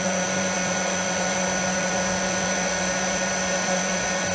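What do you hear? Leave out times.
Hot-air heat gun running steadily, its fan blowing a rush of air with a low hum and a high whine, as it preheats the back of a circuit board for chip removal.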